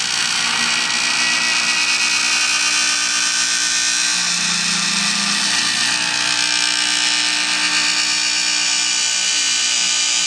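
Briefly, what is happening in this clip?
Automatic wood copy lathe turning a wooden handle: the spinning blank and moving cutter head shear wood with a loud, steady whine and hiss of chips.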